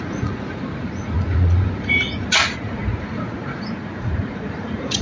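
Sharp clicks and light knocks from a car power window motor's housing and parts being handled and fitted back together by hand, the loudest about two seconds in and another near the end, otherwise quiet.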